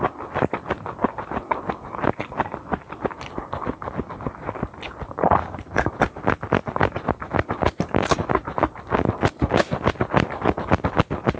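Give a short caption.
Close-miked crunching and chewing of raw vegetables and kebab: dense, irregular crisp bites and mouth sounds.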